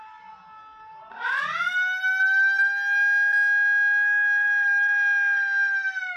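A loud siren wail: one pitched tone that sweeps sharply upward about one and a half seconds in, holds steady for several seconds, then drops in pitch and cuts off near the end.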